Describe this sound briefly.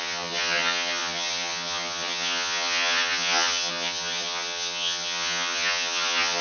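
Running tap water and splashing as gloved hands stir and rinse chopped napa cabbage in a large tub of water.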